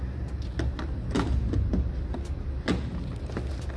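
Sharp clicks and knocks of an EV charging handle being handled and fitted to the car's charge port, two louder knocks about a second and a half apart, over a steady low hum.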